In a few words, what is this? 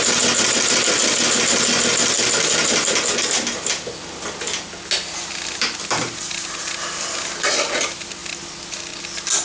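sewing machine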